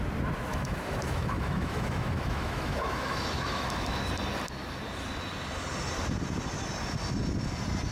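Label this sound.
traffic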